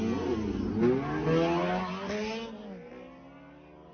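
Inline-four sport motorcycle engines with SC Project aftermarket exhausts accelerating hard. The pitch climbs, drops briefly at a gear change about half a second in and climbs again, then falls and fades away from about two and a half seconds in.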